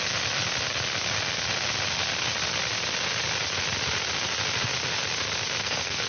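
Black Cat Wild Card firework fountain burning, a loud, steady hiss of its spray of sparks.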